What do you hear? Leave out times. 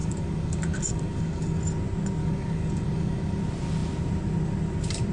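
Pennies set one at a time with tweezers into a weighing boat on an analytical balance pan.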